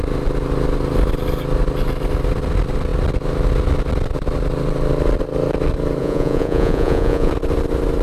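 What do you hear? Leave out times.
Yamaha 689 cc parallel-twin motorcycle engine running at steady road revs while riding, with wind rumble on the camera microphone.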